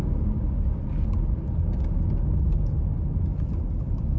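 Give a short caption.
A 2012 Porsche Cayenne S's 4.8-litre V8 accelerating through the gears, heard from inside the cabin.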